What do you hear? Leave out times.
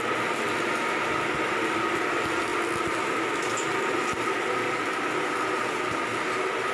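Steady din of running engine-room machinery.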